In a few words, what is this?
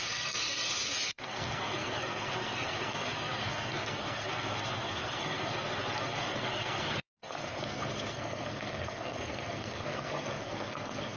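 cooking food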